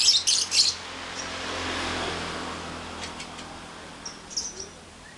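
Lovebird calling: three loud, shrill chirps in quick succession at the start, then another short burst of chirps near the end.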